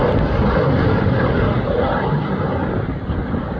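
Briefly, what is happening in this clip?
Jet fighter's engine overhead on landing approach with its gear down: a steady rushing noise that slowly fades as the aircraft moves away.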